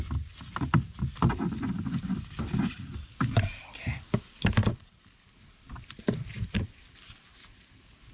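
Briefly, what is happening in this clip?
Gloved hands handling wiring and a pair of wire strippers, making rustling and a string of clicks.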